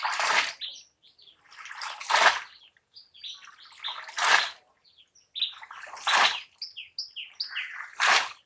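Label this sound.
fish trap splash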